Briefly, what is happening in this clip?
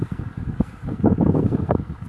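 Wind buffeting the microphone in a few uneven gusts of low rumble.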